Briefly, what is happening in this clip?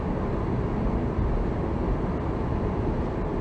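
Steady tyre and engine noise of a car driving along the road, heard inside the cabin through a dashcam's microphone.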